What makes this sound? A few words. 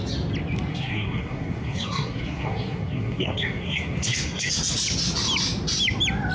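chicks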